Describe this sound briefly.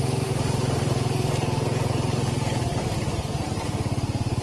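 The 440cc engine of a home-built side-by-side buggy running steadily under load while driving along a dirt track, heard from the driver's seat.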